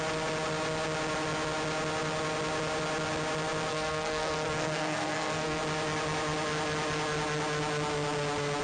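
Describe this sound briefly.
Steady hum of a radio-controlled model Heinkel He 219's motors and propellers in flight, picked up by a camera mounted on the airframe.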